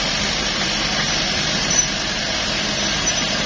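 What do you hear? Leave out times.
Diesel engines of a Cat crawler bulldozer and a road roller running steadily at work, with a few sharp knocks.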